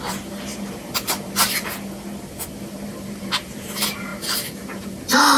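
Pages of an album photobook being turned by hand: a string of short, soft paper rustles and flicks over a faint steady hum. Near the end comes a short, loud, breathy voice sound.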